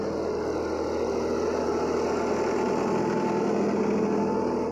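New Holland 5620 Plus tractor's diesel engine running steadily while it pulls a kraha (soil scraper) loaded full of soil. The sound drops off noticeably near the end.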